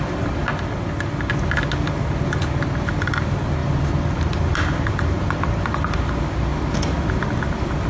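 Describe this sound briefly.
Scattered small plastic clicks and taps, with a low rubbing of hands on plastic, as a PVC scale figure is handled and its feet are worked onto the pegs of its black plastic display base.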